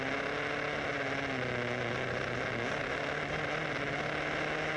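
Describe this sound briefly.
Small two-stroke petrol engine of an HPI Baja 5B SS gas RC buggy, heard from a camera on the car, revving up and down with the throttle over a steady rush of road and wind noise.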